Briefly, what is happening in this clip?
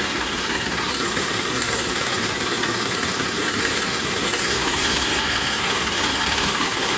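An engine idling steadily, holding one speed throughout.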